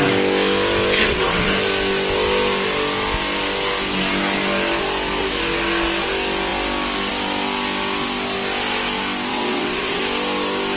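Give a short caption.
Electric pump motor of a RedFox knapsack disinfectant sprayer humming steadily, growing slowly fainter.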